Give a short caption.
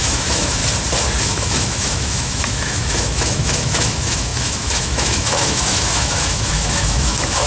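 Microfiber cloth rubbing polishing compound over a truck's painted body panel by hand: a steady scratchy swishing of repeated strokes, working out two-sided tape residue left by a removed body side molding.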